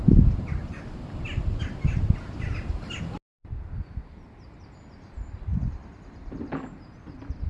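Birds chirping outdoors over a low rumble. The sound cuts out completely for a moment about three seconds in, then comes back quieter with fainter chirps.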